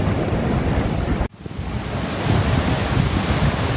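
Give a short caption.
Tall twin waterfall roaring: a steady, heavy rush of falling water.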